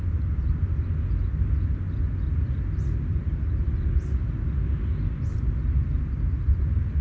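Wind buffeting the microphone in a steady low rumble, over a soft outdoor hiss. Four short high swishes come through, spaced unevenly a second or more apart.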